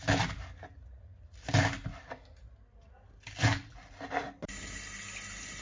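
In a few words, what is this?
water tap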